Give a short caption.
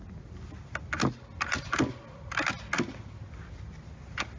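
Sharp metallic clicks and clacks of the MLE 1866 Chassepot needle-fire rifle's bolt action being worked during reloading.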